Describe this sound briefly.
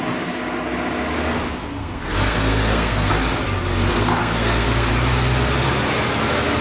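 A compressed-air paint spray gun hisses in short bursts.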